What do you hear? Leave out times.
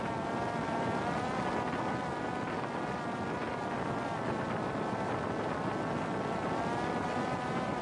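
Parrot Disco fixed-wing drone's electric motor and pusher propeller in flight.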